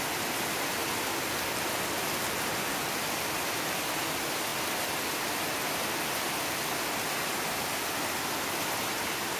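Heavy monsoon rain falling steadily as a dense, even hiss.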